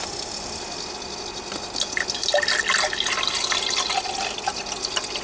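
Water poured from a plastic bottle into an electric kettle, a splashing trickle with small drips that starts about one and a half seconds in and tapers off near the end.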